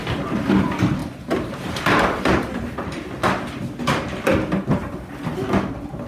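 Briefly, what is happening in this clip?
Classroom noise: scattered knocks and clatter with faint murmuring voices.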